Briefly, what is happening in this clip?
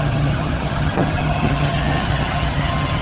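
Empty autorack freight cars rolling past, a steady noise of wheels on rail.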